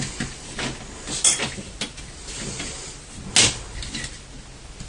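Scattered light clicks and knocks from handling plastic reverse-osmosis tubing around the booster pump and copper pipes, the loudest a single sharp knock a little past halfway.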